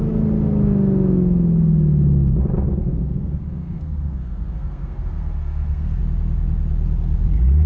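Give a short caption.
Holden Commodore / Pontiac G8 engine heard from inside the cabin, revving up and falling back again and again as the car accelerates and lets off.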